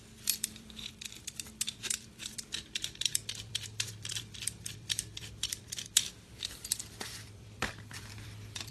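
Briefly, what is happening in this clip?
Locking pliers being handled and clamped onto a power steering pump body.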